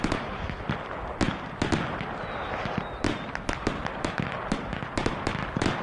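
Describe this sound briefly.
Fireworks exploding in the air.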